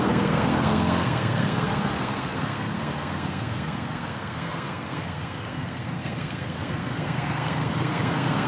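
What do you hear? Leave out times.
Motor traffic passing on a nearby road.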